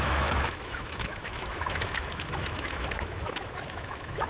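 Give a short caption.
Soft rustling and small scattered clicks of freshly cut withies being woven by hand around the upright stakes of a wicker frame.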